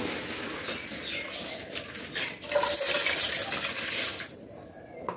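Washed rice poured from a plastic bowl into an aluminium pot of watery tomato masala: a soft rushing splash that swells about two and a half seconds in, then dies away.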